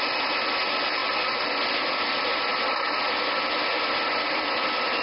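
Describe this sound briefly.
Steady cockpit noise of a DC-9 airliner after takeoff: engine and airflow rush picked up by the cockpit voice recorder's microphone, with a few faint clicks.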